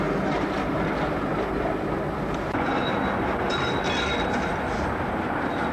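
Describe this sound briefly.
Street trams running past, their steel wheels rumbling and clattering on the street track, with several sharp knocks over the rail joints and points.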